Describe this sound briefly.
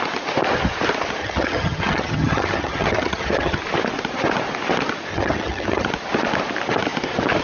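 Footsteps on bare granite ledge.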